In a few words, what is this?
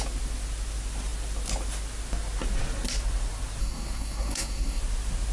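hobby knife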